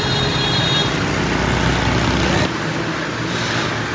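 Steady motor-vehicle noise: a low engine rumble mixed with street traffic, shifting in tone about two and a half seconds in.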